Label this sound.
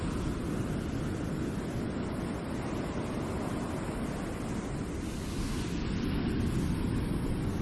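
ocean waves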